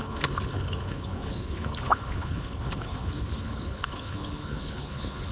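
Shallow water trickling and sloshing softly as hands feel around inside a bamboo plunge basket pressed into a flooded field, with a couple of sharp clicks about half a second and one and a half seconds in.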